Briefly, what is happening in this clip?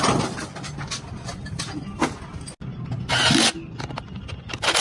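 Metal clinks, taps and tool clatter from hands-on engine repair work over a low steady hum.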